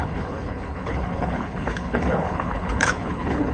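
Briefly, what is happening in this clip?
Keio 8000 series electric train running at speed, with steady rolling and running noise heard inside the front car. Faint clicks of the wheels over the track come through now and then.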